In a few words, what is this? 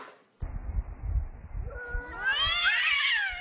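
cat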